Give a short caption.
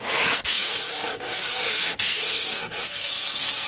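Wood being worked by hand.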